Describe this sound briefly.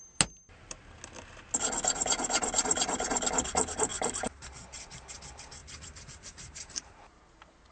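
A fine-bladed hand frame saw cuts a clear resin piece with quick, even back-and-forth strokes.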